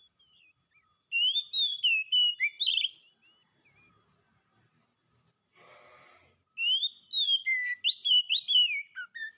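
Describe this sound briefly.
Oriental magpie-robin (kacer) singing.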